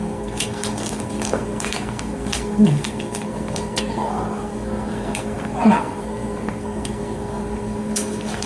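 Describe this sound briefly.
Small scattered clicks, crinkles and wet mouth sounds as a plastic-sleeved freezer pop is squeezed and sucked, over a steady low hum.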